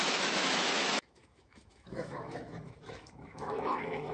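A sudden one-second burst of loud hiss that cuts off sharply. About one and a half seconds in, a Dogo Argentino begins to growl and grumble in two short stretches.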